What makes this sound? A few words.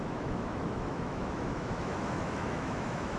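ocean surf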